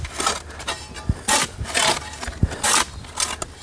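A metal shovel scraping and scooping loose soil: a string of short, irregularly spaced scrapes, roughly one to two a second.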